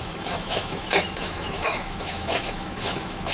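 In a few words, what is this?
spatula stirring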